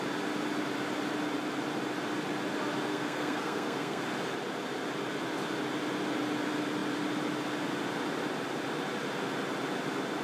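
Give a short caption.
GUIX-745 Banbury internal rubber mixer running: a loud, steady mechanical drone with a constant hum through it.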